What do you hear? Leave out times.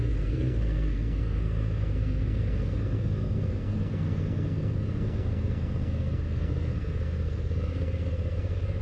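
Motorcycle engine running at idle, a steady low engine note throughout.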